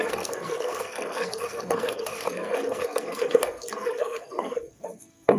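A ladle stirring hot milk atole in a stainless steel pot, the liquid swishing with small scrapes and clicks against the pot, over a steady hum; the stirring dies away about five seconds in.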